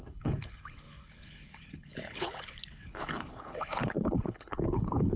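Sea water sloshing and gurgling over an action camera as it is dipped through the surface and under water, loud and rumbling from about three and a half seconds in. Before that, a few sharp clicks and knocks.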